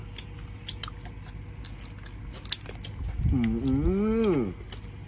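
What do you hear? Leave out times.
A man chewing and tearing grilled meat with his hands: scattered wet clicks and smacks over a steady low electrical hum.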